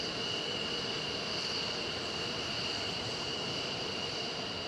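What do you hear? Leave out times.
F-16 fighter jets taxiing, their jet engines at idle with a steady high-pitched whine over a rushing noise.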